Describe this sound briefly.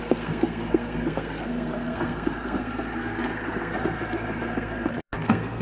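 SDLG crawler excavator's diesel engine running steadily, with a few sharp knocks.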